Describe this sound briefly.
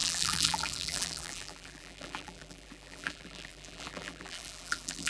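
A sponge soaked in floor-cleaner solution being squeezed, the liquid squelching out and splashing and dripping into a container. It comes in irregular spells.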